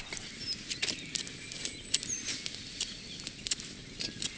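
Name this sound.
knife scraping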